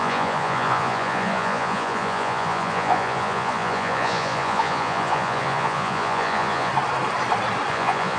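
Shallow stream running over stones: a steady rush of water with small plinks of water scattered through it.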